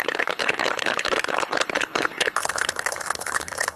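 A group of people applauding, a dense, steady run of hand claps. About two and a half seconds in, a low steady hum joins under the clapping.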